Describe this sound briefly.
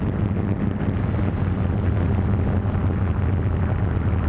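DJI Phantom 2 quadcopter's motors and propellers buzzing steadily, picked up by the GoPro it carries, with wind noise on the microphone. The buzz holds a low hum and a higher one.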